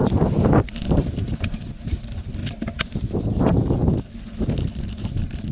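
Bicycle riding over a rough dirt and gravel trail, recorded from a camera on the bike: a steady rumble of tyres and wind on the microphone, with sharp rattles and knocks as the bike jolts over stones.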